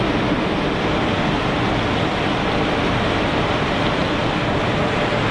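Steady running noise of snack-food production line machinery: a constant rushing hum with a faint steady tone through it and no distinct knocks or breaks.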